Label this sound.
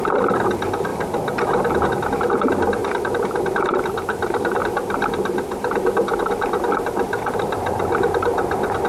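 mechanical rattle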